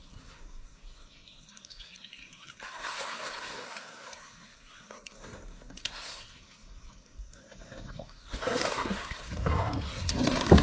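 Water and handling noise from a fishing kayak on the water: irregular rushes of sloshing noise come and go, and they are loudest in the last three seconds.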